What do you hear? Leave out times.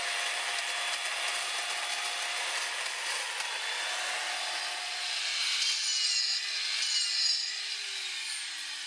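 Electric angle grinder carving into a large dry tree trunk: a loud, steady grinding with a motor whine that wavers in pitch as the disc bites into the wood.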